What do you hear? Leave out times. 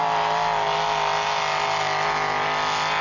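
Pulling tractor's engine running at full throttle as it drags a weight-transfer sled, holding high revs.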